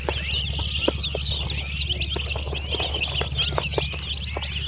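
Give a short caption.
A flock of baby chicken chicks peeping continuously, many short high chirps overlapping into a steady chatter.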